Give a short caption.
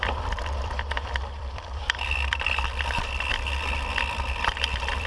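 Mountain bike riding over a rough dirt trail, heard from the moving bike: a constant wind rumble on the microphone with tyre noise on dirt and frequent rattles and knocks as the bike goes over bumps and rocks.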